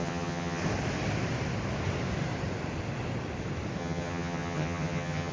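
Sea surf washing onto a sandy beach, a steady rush of waves that cuts off suddenly near the end.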